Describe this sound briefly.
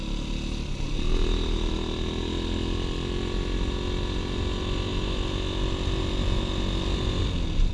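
Dirt bike engine running under way with wind rumbling on the microphone.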